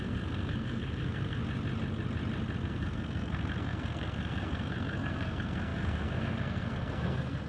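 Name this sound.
vehicle engine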